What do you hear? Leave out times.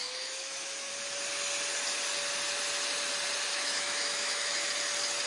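Bosch angle grinder cutting into a Harley Sportster exhaust pipe to remove the crossover pipe stub. Its motor whine holds steady and sags in pitch a few times as the disc bites into the metal, over a continuous grinding rasp.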